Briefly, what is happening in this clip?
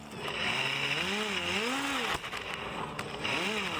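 RC float plane's motor and propeller heard from on board, briefly revved up and down while taxiing on the water.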